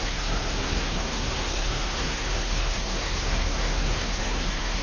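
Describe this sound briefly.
Floodwater rushing over a road and bridge, heard as a steady, even hiss.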